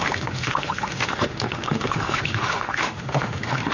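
Water splashing and sloshing in a plastic basin as a toy hammer is scrubbed back and forth by hand, in quick irregular splashes.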